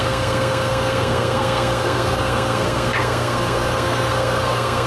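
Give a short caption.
Table saw spinning a freshly sharpened carbon steel dado set, running steadily.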